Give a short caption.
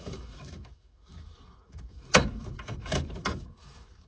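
Clicks and clunks of metal and plastic parts being handled as a gauge is fitted under a car's dashboard.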